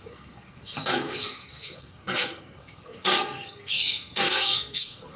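A metal spatula scraping and knocking against a frying pan while stir-frying, about four strokes roughly a second apart.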